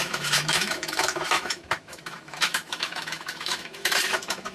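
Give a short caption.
Funko Pop cardboard window boxes and their clear plastic inserts being handled as the vinyl figures are packed back in: irregular clicking, crinkling and scraping of plastic and cardboard.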